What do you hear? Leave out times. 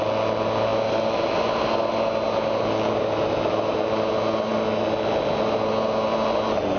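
HobbyZone Super Cub RC plane's electric motor and propeller running steadily in flight, heard from a camera mounted on the plane.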